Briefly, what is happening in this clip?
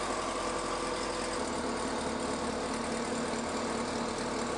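Cat-deleted exhaust of a 2021 Chevrolet Camaro 1LE running at a steady idle as the car rolls out.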